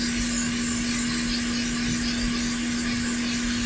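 Hot air rework station blowing a steady hiss of air onto a circuit board, heating the solder to lift a smart card holder off. A steady low hum runs underneath.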